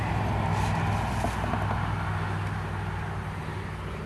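Steady low hum of honey bees from an open hive, with a few faint ticks about one and a half seconds in.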